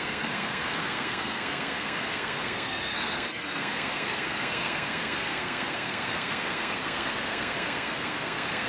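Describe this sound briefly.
Steady rushing roar of a waterfall and its white-water rapids (Brooks Falls), unchanging throughout.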